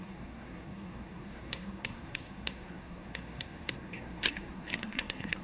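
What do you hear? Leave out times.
A series of sharp clicks and taps over a low steady hum.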